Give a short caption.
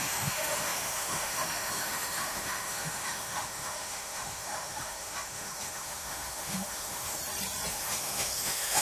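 Toy trains running on plastic track: a high-pitched whirring noise from their small motors and wheels.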